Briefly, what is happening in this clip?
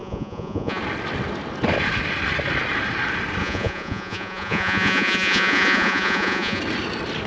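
Wind buffeting the microphone.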